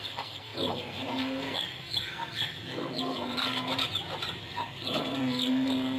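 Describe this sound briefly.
Chickens clucking and calling over and over in the background, with a few sharp taps of a kitchen knife on a plastic cutting board.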